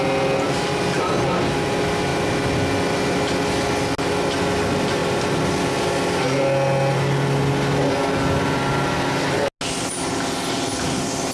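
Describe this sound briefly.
Alpha 500-ton powder compacting press (model 503D-17L) running as it presses powder metal parts.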